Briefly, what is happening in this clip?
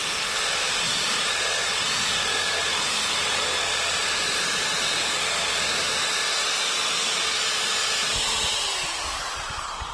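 Cordless drill with a wire wheel spinning against the rusty steel of a lawn mower deck, scouring off rust: a steady motor whine over the wire's scratching.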